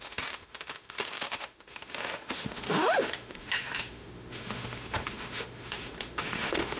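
Zipper on a soft insulated lunch bag being pulled open, among rustles and clicks of the bag being handled. The loudest zip is about three seconds in, with another shorter one near the end.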